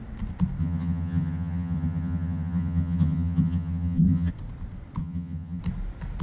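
Typing on a computer keyboard: a run of quick, irregular key clicks, with one louder knock about three and a half seconds in.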